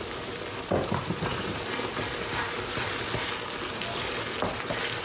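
Savoury mince sauce sizzling in a frying pan as it simmers, a steady soft hiss, with a light knock about a second in and another near the end.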